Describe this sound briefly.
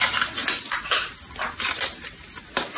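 Foil sauce pouch crinkling and crackling while hands squeeze it out over a pot, with a steady patter of small irregular clicks and a few louder bursts of crinkling.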